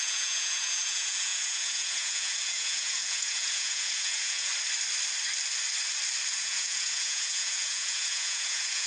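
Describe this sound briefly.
Heavy rain mixed with hail pouring down: a loud, steady hiss with no separate impacts standing out.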